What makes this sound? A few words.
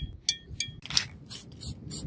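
metal clinks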